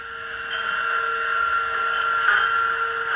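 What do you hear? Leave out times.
Howes DCC sound decoder in a Bachmann OO-gauge class 47 model locomotive playing its recorded class 47 diesel engine sound through the model's speaker.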